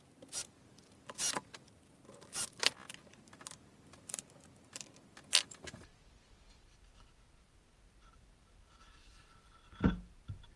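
Small hard parts clicking and clinking as bumper feet and loose metal pieces are handled on a wooden cutting board, a run of sharp irregular clicks for about six seconds. Then a pause and one dull thump of wood on the workbench.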